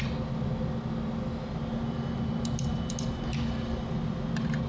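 Scattered clicks of a computer mouse and keyboard: a single click just after the start, a quick run of four clicks around two and a half seconds in, then a few more. Under them runs a steady low hum.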